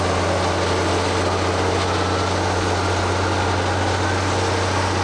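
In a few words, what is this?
diesel engine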